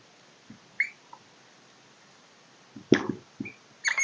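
Dry-erase marker writing on a whiteboard: a few short, faint strokes and squeaks, the loudest about three seconds in and a squeaky pair near the end.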